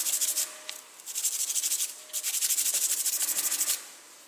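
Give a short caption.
Hand sanding on the flat of a steel cleaver blade cut from a saw blade.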